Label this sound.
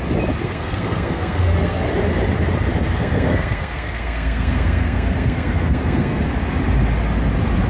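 fire engine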